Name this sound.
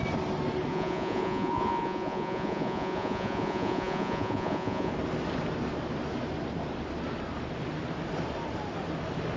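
surf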